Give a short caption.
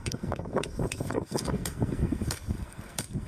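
Hatchet blows on wood.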